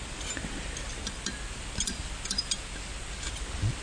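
A few faint, irregularly spaced clicks of a brass pick catching against a stuck spool valve and its bore in an automatic transmission valve body.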